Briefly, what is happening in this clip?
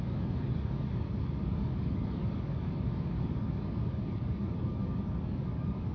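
Steady in-flight cabin rumble of an Embraer E175 on approach, its wing-mounted GE CF34-8E turbofans running evenly, with a faint steady whine over the low rumble.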